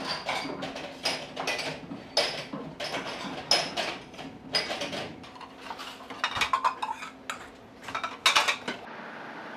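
Ceramic bowls, plates and cutlery clinking and clattering as they are stacked and handled at a kitchen sink, many sharp irregular clinks. Near the end it gives way to a steady street hum.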